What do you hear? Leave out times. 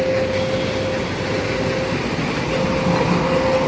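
City street traffic: a steady wash of truck and vehicle engine noise, with a constant hum held almost throughout and a few gentle swells as vehicles pass.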